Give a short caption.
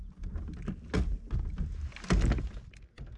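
Several thumps and knocks of gear being handled against a plastic fishing kayak's hull.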